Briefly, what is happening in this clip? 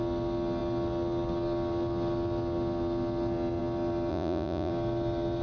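Boeing 717's rear-mounted Rolls-Royce BR715 turbofan at high thrust during the takeoff roll, heard from a cabin seat beside the engine: a loud, steady drone with a strong hum and many steady whining tones.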